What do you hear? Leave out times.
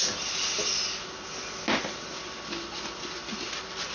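Hand dishwashing at a soapy kitchen sink: a few small clinks of dishes.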